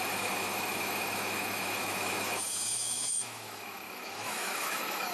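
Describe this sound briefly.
CNC lathes machining brass parts under coolant.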